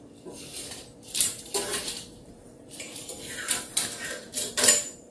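A small plastic toy on a cord rattles and clatters against a wooden floor as a kitten bats and drags it. It comes in two spells of quick knocks and scrapes, loudest about four and a half seconds in.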